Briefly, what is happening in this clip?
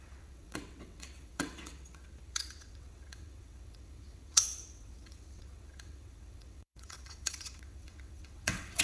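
Small plastic jars of slime add-ins being twisted open, handled and emptied into a glass tray: scattered clicks and taps, some in quick clusters, over a faint low hum.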